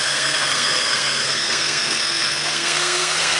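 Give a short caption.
Handheld electric sander running steadily with a whining motor, sanding down a steel cleaver blade.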